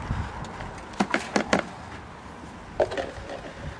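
A few sharp light knocks and clicks in quick succession a little over a second in, and one more about three seconds in: plastic gardening pot and container being handled over a wheelbarrow of compost.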